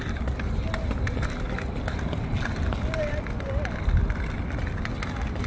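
Child's ankle skip ball toy in use on a hard outdoor court: the plastic ball swinging around and clattering over the surface, with the child's quick hopping footsteps, heard as light, irregular taps and clicks several times a second.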